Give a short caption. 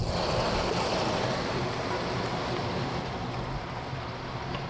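Storm wind and heavy rain: a loud, steady rushing that swells in gusts.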